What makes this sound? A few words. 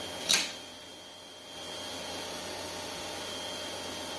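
click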